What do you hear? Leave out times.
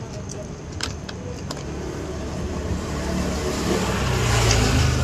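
A motor vehicle driving past close by.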